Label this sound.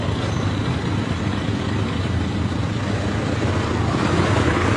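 background noise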